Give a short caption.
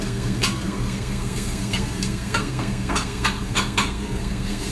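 Food sizzling on a hibachi's flat steel griddle while a metal spatula scrapes and clacks against the plate.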